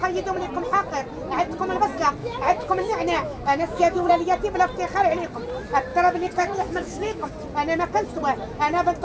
a woman sits on the ground, with a little wooden box and an old magazin, and talks very fast and intense and without a break.
(Sony D50, DPA4060)
Marrakesh, Morocco, 26 February 2014, 16:25